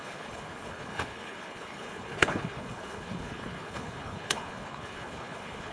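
Two sharp axe blows into a dead log, about two seconds apart, the first louder. A mountain stream rushes steadily underneath.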